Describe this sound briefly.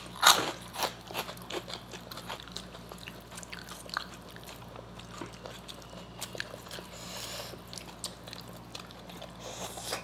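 Close-miked eating of crunchy fried snacks.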